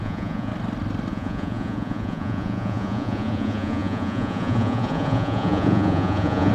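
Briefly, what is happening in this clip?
Radio-controlled scale Morane-Saulnier D-3801 model airplane with its propeller turning at low throttle as it taxis.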